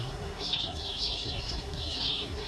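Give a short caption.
Small birds chirping and twittering continuously, fairly faint, with a low steady hum underneath.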